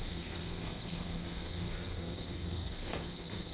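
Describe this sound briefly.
A steady chorus of crickets trilling, with scattered faint clicks and crunches as an opossum chews dry food pellets.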